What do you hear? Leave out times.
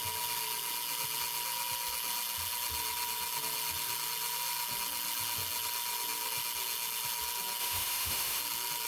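South Bend 9C metal lathe running while a drill bit bores down the centre of a wooden handle held in its three-jaw chuck, a loud steady run with a high whine.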